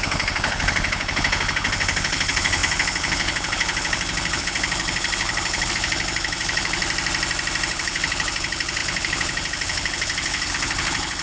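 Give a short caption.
Piaggio Ape three-wheeler's diesel engine idling steadily with a fast, even knocking beat.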